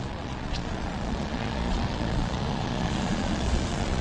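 Steady road traffic noise, growing a little louder about halfway through.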